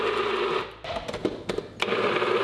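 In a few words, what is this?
blender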